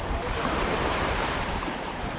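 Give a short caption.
Small waves washing onto a sandy shore, the wash swelling a couple of times, with wind buffeting the microphone as a low rumble underneath.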